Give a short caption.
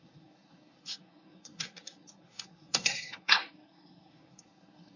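Plastic clicks and snaps as the keyboard of an HP 6530b laptop is unlatched and pried out of its frame.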